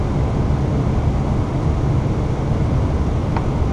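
Steady flight-deck noise inside an Airbus A320 on short final: a deep, even rumble of airflow, engines and air conditioning, with a hiss above it.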